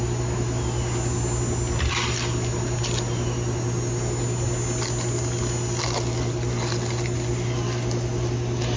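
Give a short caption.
Rolling paper being handled and folded between the fingers: light crinkles and ticks over a steady low hum.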